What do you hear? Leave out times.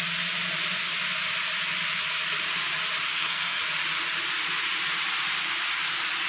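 N-gauge model Keikyu 1000-series train running along its track over a plastic truss bridge.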